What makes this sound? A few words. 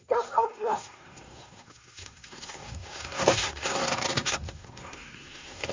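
dog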